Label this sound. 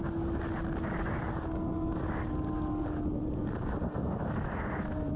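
motorcycle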